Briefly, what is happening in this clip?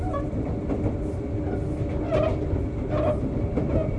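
Sotetsu 9000 series electric train with Hitachi IGBT VVVF drive running at speed, heard from inside the car: wheels clicking over rail joints over a steady hum from the motors and drive.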